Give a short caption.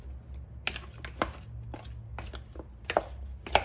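Spoon stirring and tossing cauliflower florets in a plastic mixing bowl, coating them in sauce.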